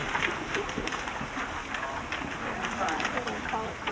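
Indistinct murmur of several people talking quietly in a room, with short rustles and clicks of paper tunebook pages being handled.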